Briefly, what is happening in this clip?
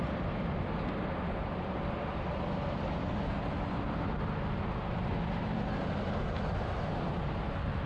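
Wind and road noise from riding a bicycle with an action camera, a steady rumble, with motor vehicle noise swelling and fading several times.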